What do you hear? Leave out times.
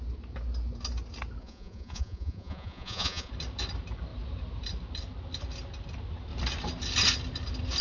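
A bunch of keys jangling.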